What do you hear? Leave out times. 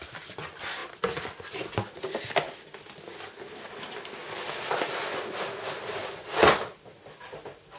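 A cardboard graphics-card retail box being opened and unpacked by hand: rustling and sliding of the packaging, with scattered clicks and a few sharper knocks.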